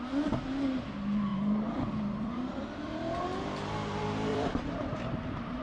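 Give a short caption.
A drift car's engine revving up and down in repeated surges as it slides, with tyre squeal from the smoking tyres.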